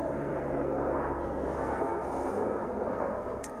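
A steady, low mechanical drone of a distant engine.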